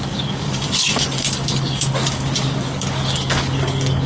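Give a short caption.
Keys on a string being handled and fitted into a front-door lock, a scatter of short metallic clicks and jingles, over a steady low hum.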